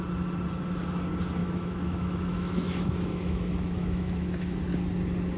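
A running engine droning steadily, with a constant low hum and rumble.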